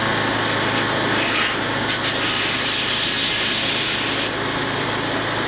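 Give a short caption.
Sawmill running: the saw and carriage at work on a log, a steady machine noise with a harsher, higher sawing sound swelling in stretches.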